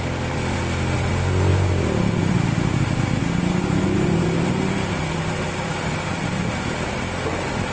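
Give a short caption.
Sawmill machinery running steadily, with a high whine over the engine noise.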